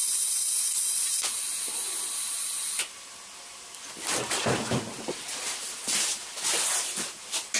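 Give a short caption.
TIG welding arc tacking a thin-wall stainless steel tube.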